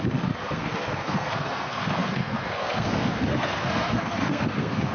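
Wind rumbling unevenly on the microphone over a steady outdoor hiss, with the faint wash of kayak paddles working the water of a pool.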